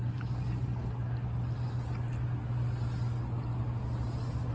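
A steady low mechanical hum, like a motor running without pause, over faint outdoor background noise.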